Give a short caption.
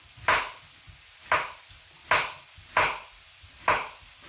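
Kitchen knife slicing a courgette into rounds on a wooden cutting board.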